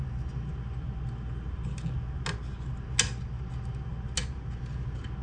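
Three or four sharp metal clicks, the loudest just past halfway, as a wire fan-retention clip is worked into the corner holes of the fan frame on a be quiet! Dark Rock 4 tower heatsink, over a steady low hum.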